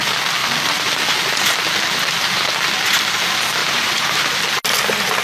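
Steady hissing background noise with scattered light ticks, dropping out for an instant near the end.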